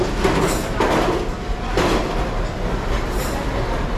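Background din of a crowded buffet dining room: a steady low rumble with indistinct voices and a few clinks of dishes and cutlery.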